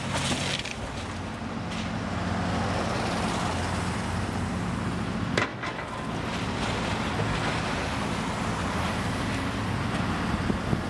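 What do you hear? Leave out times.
Long-reach demolition excavator's diesel engine running and revving up and down as it works, with a few sharp cracks and knocks of debris.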